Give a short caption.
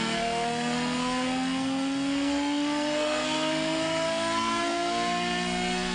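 Nissan 350Z's 3.5-litre V6 at full throttle through a Tomei Expreme titanium cat-back exhaust, its pitch rising steadily as the revs climb from about 3,500 to 7,000 rpm in one gear.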